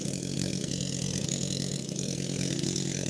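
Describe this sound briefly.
An engine running steadily at an even speed, with a couple of brief knocks.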